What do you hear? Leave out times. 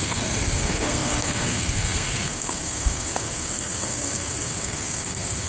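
Steady high-pitched drone of an insect chorus in tall grass, with a few brief rustles of grass and handling noise.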